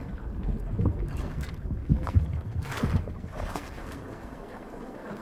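Low, rumbling water ambience with a few soft swishes of moving water, as on a sound bed for underwater footage.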